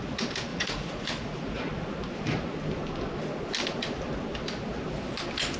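Camera tripod being handled: faint, scattered clicks and knocks from its head and twist locks being worked, a quick cluster of about four in the first second or so and a few more in the last two seconds.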